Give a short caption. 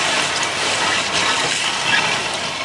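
Many glass plates being rubbed against one another with abrasive during fine grinding.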